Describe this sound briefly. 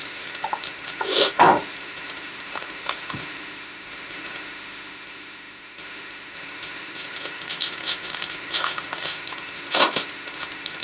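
Trading-card pack wrappers crinkling and tearing open in irregular bursts.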